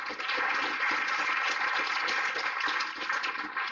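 Audience clapping, starting suddenly at the close of a talk and carrying on steadily.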